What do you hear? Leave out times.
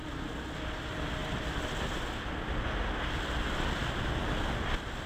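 Wind noise on the microphone of a riding dirt bike, a steady rushing with the engine's drone faintly underneath.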